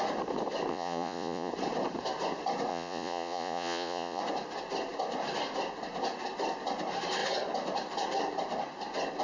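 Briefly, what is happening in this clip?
Large stationary gas engine running, its exhaust coming out of tall stacks as a loud, fast, uneven clatter of sharp beats.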